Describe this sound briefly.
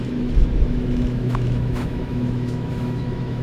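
Steady low mechanical hum, like a running engine or machine, with low rumbling gusts of wind on the microphone.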